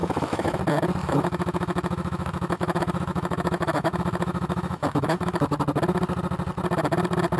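A crashed drone's electric motors, still powered, giving a steady electrical buzz with a rapid crackle running through it; the buzz drops out briefly twice.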